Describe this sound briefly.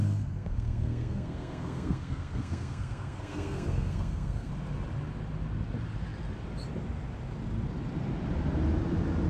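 City bus diesel engines at a kerbside stop, over steady traffic noise.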